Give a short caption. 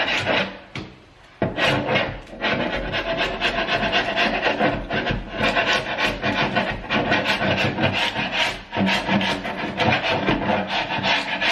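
A sharp wood chisel scraping old paint off a hardwood door panel, in runs of quick rasping strokes broken by a few brief pauses.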